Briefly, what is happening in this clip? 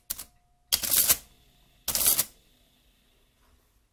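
Olivetti Multisumma 20 electromechanical adding machine running calculations with its covers off. Its mechanism makes rapid runs of sharp clicks broken by loud clacks at irregular intervals.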